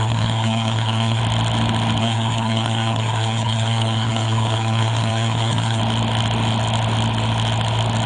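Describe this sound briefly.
Cessna 172's piston engine and propeller running at a steady, unchanging speed, a constant hum heard inside the cabin.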